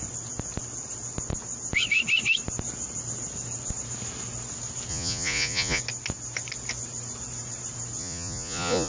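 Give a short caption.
Steady high-pitched chorus of insects such as crickets.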